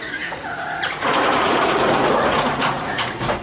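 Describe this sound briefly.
Birds at a feeding spot making a rapid fluttering clatter in two bursts.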